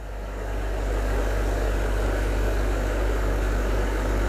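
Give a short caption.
Bobcat skid steer's diesel engine running at a steady idle.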